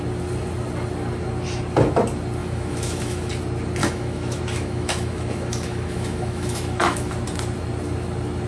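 Knocks and taps of a mug and tarot cards being set down and handled on a table: a sharp double knock about two seconds in, then a few single taps spaced a second or two apart, over a steady low hum.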